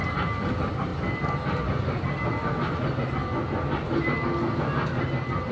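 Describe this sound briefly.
Small ride-on mall train running with passengers aboard: a steady low rumble from its motor and running gear, with brief high-pitched tones coming and going.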